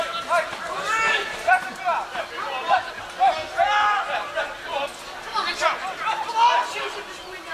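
Voices of players and spectators shouting and talking around a football pitch, with a few sharp thuds.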